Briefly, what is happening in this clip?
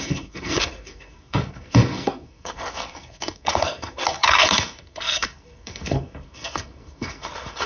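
Cardboard knife box and its paper manual and cards being handled: irregular rustling, sliding and scraping of paper and card.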